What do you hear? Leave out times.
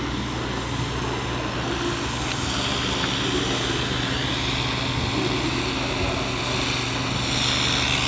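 Urban railway-station background.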